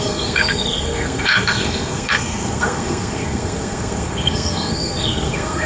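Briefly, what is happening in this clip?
Outdoor ambience of small birds chirping again and again over a steady high-pitched drone.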